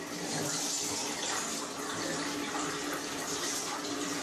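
Water running steadily from a bathroom tap, an even rushing splash with a faint low hum beneath it.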